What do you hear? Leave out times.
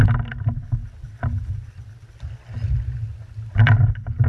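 Muffled water sloshing and a low rumble, heard through an action camera's waterproof housing as it comes out of the sea, with clusters of sharp knocks and splashes as the housing is handled and bumps against a hard plastic surface.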